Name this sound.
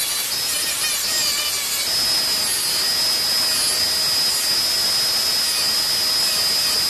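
rotary tool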